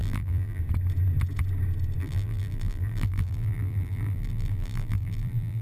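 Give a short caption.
Off-road vehicle's engine running with a low steady drone while driving a rough dirt trail, swelling a little at times, with frequent sharp knocks and rattles from bumps.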